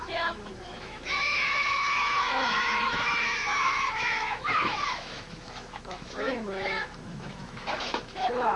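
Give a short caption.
Children's voices shouting and chanting from the dugout.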